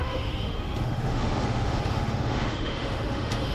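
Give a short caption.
Road traffic: a motor vehicle's engine rumbling steadily.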